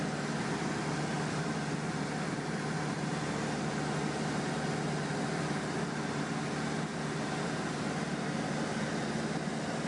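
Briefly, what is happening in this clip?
Cessna 172SP's four-cylinder Lycoming engine and propeller droning steadily in flight, heard inside the cabin, with a constant hiss over the low hum.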